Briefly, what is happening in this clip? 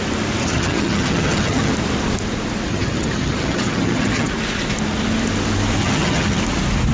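Heavy rain pouring steadily, with thunder rumbling low beneath it.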